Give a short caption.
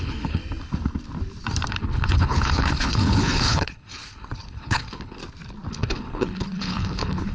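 Plastic tarp crinkling and rustling as it is handled and moved about.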